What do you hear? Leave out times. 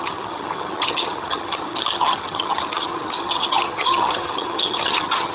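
Close-up mouth sounds of a person eating spicy chicken feet and fried noodles by hand: irregular wet chewing, smacking and crunching.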